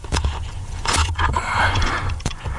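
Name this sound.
air rifle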